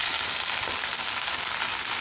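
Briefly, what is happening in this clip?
Freshly added mustard greens frying in hot fat in a wok: a steady sizzling hiss, with a few sharp clicks against the pan.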